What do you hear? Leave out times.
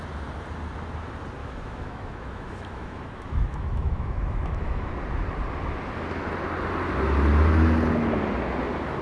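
Road traffic on a busy multi-lane city street, cars driving past steadily.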